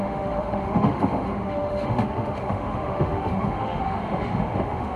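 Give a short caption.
Running sound inside a JR East E233-0 series electric train, recorded in motor car MoHa E232-239, with its MT75 traction motors and Mitsubishi IGBT-VVVF inverter. There is a steady rumble with faint motor tones that drift slowly, and now and then short knocks from the wheels on the rails.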